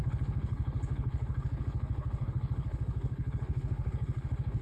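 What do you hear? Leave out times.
Bighorn 400 UTV engine idling with a rapid, even low pulse that stays steady throughout.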